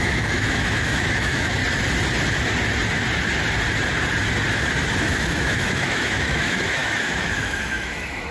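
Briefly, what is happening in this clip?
Tokaido Shinkansen N700-series train passing through the station at speed without stopping.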